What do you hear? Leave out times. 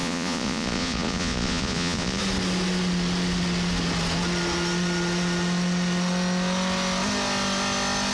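Vauxhall XE 2.0-litre sixteen-valve four-cylinder race engine in a racing pickup truck, heard from inside the cab under hard driving.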